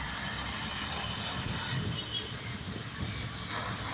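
Steady outdoor street noise: road traffic running in the background.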